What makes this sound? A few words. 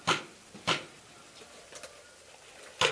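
paintball gun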